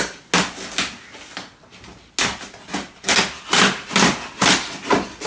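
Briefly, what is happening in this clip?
A large cardboard guitar shipping box being opened by hand: a string of sharp rips and scrapes of packing tape and cardboard.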